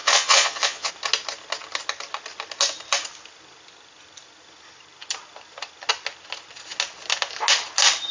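Rapid small clicks and taps of a screwdriver and tiny screws on metal and plastic while the hard-drive screws of a laptop are fastened. The clicks come in a quick run, stop for about two seconds, then resume more sparsely, with the loudest taps near the end.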